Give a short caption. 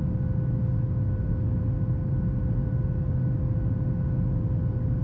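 Cabin noise of a Boeing 737 MAX 8 heard from a window seat over the wing while climbing: its CFM LEAP-1B engines and the airflow make a steady deep rumble, with a thin steady hum over it.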